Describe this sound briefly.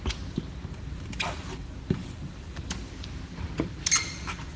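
Rubber squeegee working window tint film onto wet car door glass: faint scattered ticks and a few short squeaks as it rubs across the film.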